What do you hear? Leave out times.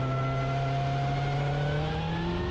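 Suzuki GSX-R 1000's inline-four engine running under the rider's throttle on a winding road: its pitch climbs as it accelerates out of bends and falls back as it rolls off.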